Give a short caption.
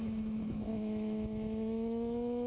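Kawasaki ZX-6R inline-four sport bike engine running hard under heavy wind rush, its pitch rising and falling with the throttle and gear changes.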